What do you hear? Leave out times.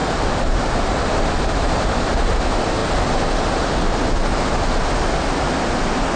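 Ocean surf, waves breaking and whitewater washing, a steady noisy rush.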